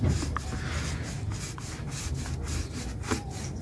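A cloth rubbing back and forth inside the idle air control (IAC) valve bore of a Volkswagen Pointer 1.8's throttle body, wiping out built-up dirt, in quick even strokes about three to four a second.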